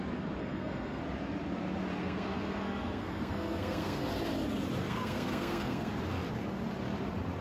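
Pack of hobby stock race cars running on a dirt oval, their engines droning together and swelling louder as the cars pass close about three to five seconds in.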